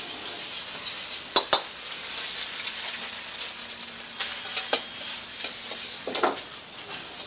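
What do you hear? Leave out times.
Rice and egg sizzling in a wok while a metal ladle stirs and scrapes it.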